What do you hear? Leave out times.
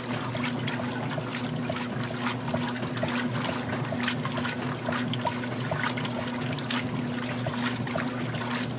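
Magic Chef 20-pound top-load washer agitating its rinse load: water sloshing and splashing around the agitator, over a steady motor hum.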